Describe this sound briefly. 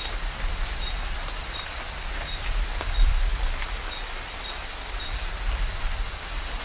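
Amazon rainforest at night: steady rain hiss under a dense insect chorus.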